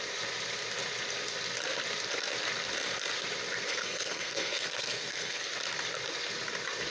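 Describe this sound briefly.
Chicken pieces frying in oil and caramelised sugar in a pan.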